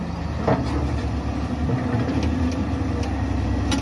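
Diesel engines of a Caterpillar 966F wheel loader and a tracked excavator running steadily together, with a sharp knock under a second in and another near the end.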